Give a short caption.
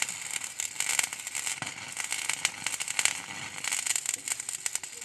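Stick-welding arc from an inverter welding machine, crackling steadily as the electrode burns through a steel rebar to cut it.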